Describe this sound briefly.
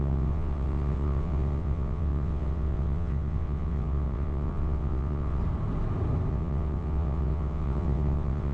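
Car driving at a steady speed, heard from inside the cabin: a constant low rumble of tyres on asphalt and engine hum.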